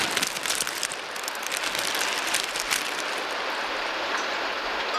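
Heavy rain pouring down in a steady hiss, with denser spattering in the first three seconds.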